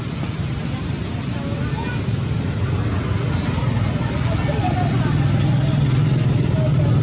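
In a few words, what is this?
background hum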